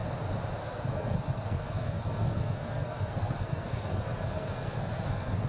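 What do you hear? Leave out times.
Mercedes-Benz Citaro city bus driving along the road: steady engine and tyre noise.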